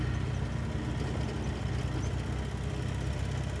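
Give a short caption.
Engine of a small vehicle running steadily at constant revs while it drives over grass, a continuous low hum with no change in pitch.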